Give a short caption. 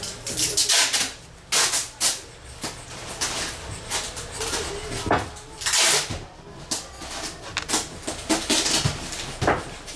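Chisel cutting into the spruce top of an old violin.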